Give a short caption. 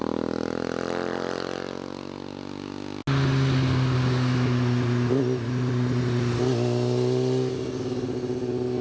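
Motorcycle engines revving and passing at speed through bends, in about four separate passes cut one after another, the pitch gliding up and down with each pass.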